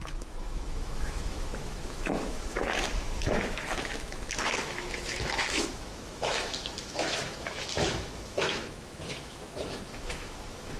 Lithuania, Vyzuonos, under the bridge
distant folliage, some drops of water, silences and car above
Utena, Lithuania